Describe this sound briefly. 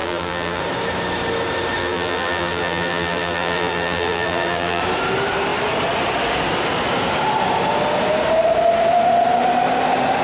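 São Paulo Metro G-fleet electric subway train pulling out of the station.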